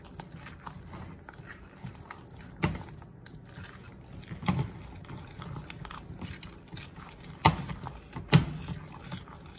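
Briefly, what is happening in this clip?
Plastic chopsticks stirring a thick, wet batter of mashed sweet potato and banana into flour in a glass bowl.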